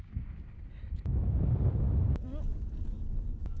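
Wind buffeting the microphone: a low rumble that grows louder about a second in. A brief voice sound comes a little past the middle.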